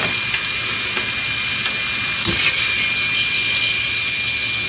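Oliebollen (Dutch doughnut fritters) frying in hot oil: a steady sizzling hiss. Two sharp clicks cut through it, one just after the start and one about halfway.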